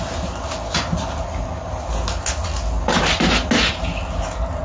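Kittens scuffling in a cardboard box: soft scratches and light knocks of paws and claws on the cardboard, with three quick, louder knocks a little past halfway.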